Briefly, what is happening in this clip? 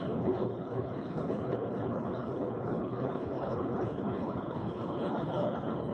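Metro train running along the track, heard from inside the car: a steady, even rumble of wheels on rails.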